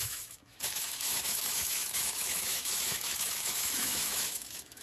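Clear plastic bag crinkling and rustling as hands unwrap a figure from it, loudest through the middle and fading near the end.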